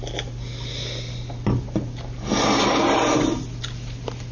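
A person drinking from an aluminium energy-drink can: a knock about two seconds in, then a long breath out lasting about a second, and a few sharp clicks near the end, over a steady low electrical hum.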